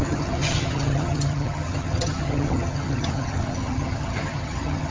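Low, steady rumble of a motor vehicle engine running nearby, with a faint hum held through it.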